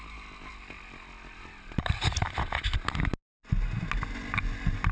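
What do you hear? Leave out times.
Dirt bike engine revving up and down over and over as the rider opens and closes the throttle, heard from a helmet-mounted camera.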